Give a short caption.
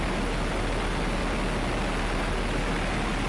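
Steady helicopter engine and rotor noise: an even rushing sound over a constant low hum.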